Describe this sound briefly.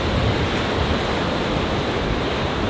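Rough Atlantic waves surging and washing among coastal rocks.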